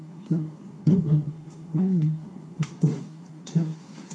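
A woman's short wordless vocal sounds, about six in a row with one rising in pitch about two seconds in, as she reacts to the burn of extra-spicy hot sauce.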